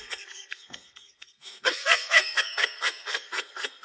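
High-pitched laughter: quick, repeated giggling bursts with a brief pause a little over a second in.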